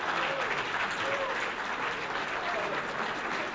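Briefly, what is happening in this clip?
A large audience applauding loudly, with cheering voices over the clapping.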